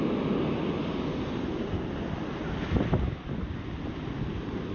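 Ocean surf breaking and washing up the beach in foamy whitewater, with wind buffeting the microphone.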